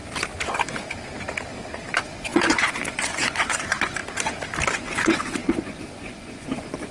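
Clicks and taps of stiff die-cut paper-board puzzle pieces being handled and slotted together, with two sharper knocks, about two and a half seconds in and again about five seconds in.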